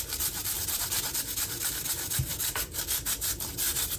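Peeled potato being grated on the coarse side of a flat stainless-steel hand grater: a quick run of rasping strokes, about four or five a second, that stops just before the end.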